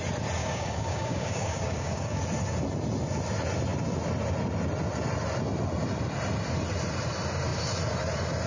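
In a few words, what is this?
jet airliner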